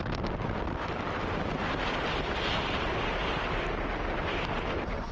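Steady, loud rush of wind buffeting the camera's microphone on a ski run.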